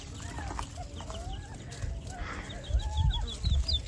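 Quail calling: soft, wavering low clucking notes and, from about two and a half seconds in, a quick run of high, thin peeps, about four or five a second, typical of quail chicks. A few low thumps near the end.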